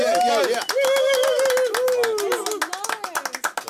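A few people clapping rapidly in applause, with a voice calling out a long, wavering held cheer that falls in pitch toward the end.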